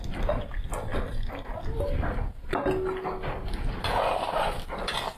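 Chayote pieces frying in hot oil with onion in a black pan, sizzling as they go in, with the clink of a plate against the pan and a plastic spoon scraping and stirring.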